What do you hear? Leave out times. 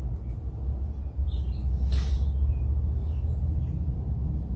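Homemade magnetic crossbow with a steel limb firing a colored-pencil bolt through a chronograph.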